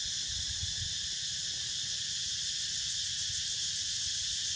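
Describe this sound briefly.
A steady, high-pitched insect chorus drones on without a break, over a low rumble with a few soft thumps.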